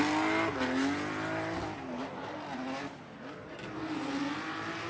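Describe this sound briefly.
Drift car at full drift: the engine revs hard, its pitch swinging up and down again and again as the throttle is worked, over tyres squealing and skidding as the rear wheels spin and smoke.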